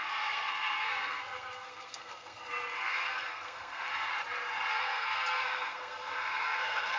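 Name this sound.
steam whistle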